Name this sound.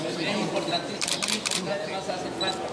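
camera shutter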